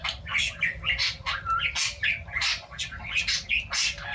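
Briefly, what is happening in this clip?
Budgerigar warbling and chattering without a break, a fast run of sharp clicks, squawks and short warbled phrases.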